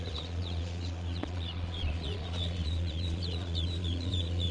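Many ducklings peeping without a break, their short high calls overlapping, over a steady low hum.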